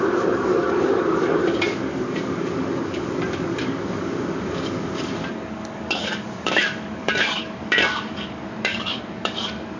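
Metal ladle stirring and scraping minced ingredients around a hot carbon-steel wok, with light frying and a steady background rush. From about five and a half seconds in, a run of sharp metal clinks as the ladle scrapes the wok and knocks against a stainless-steel bowl while the mix is emptied into it.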